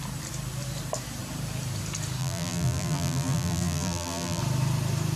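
A low engine hum with a fast, even pulse runs throughout and grows louder about halfway through, with a few sharp clicks on top.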